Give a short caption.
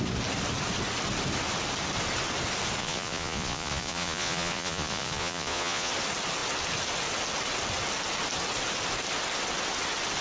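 Steady rain with thunder rolling in the distance.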